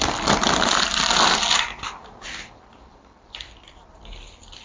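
Clear plastic plant sleeve crinkling as it is pulled off a potted plant: dense crackling for about two seconds, then a few scattered, fainter rustles.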